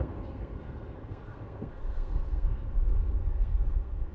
Norrmalm, Stockholm, Suecia - Gunshots
Canonades de fons.
Gunshots background.
Cañonazos de fondo.